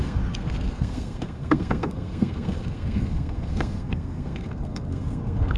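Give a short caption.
Wind noise on the microphone over a kayak on choppy sea, with water lapping at the hull and scattered small knocks and clicks throughout.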